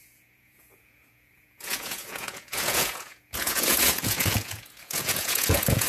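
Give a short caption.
Tissue paper wrapping a pair of sneakers in their shoebox, crinkling as it is pulled back and handled.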